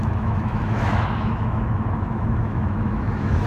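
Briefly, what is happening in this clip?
Road noise inside a moving car's cabin.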